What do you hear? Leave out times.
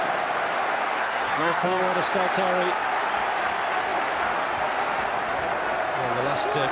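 Football stadium crowd noise, a steady wash of many voices.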